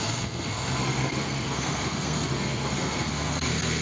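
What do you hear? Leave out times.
Diesel engine of a Volvo city bus with Neobus bodywork pulling away and accelerating, its pitch climbing in several long rises and dropping between them as it goes up through the gears.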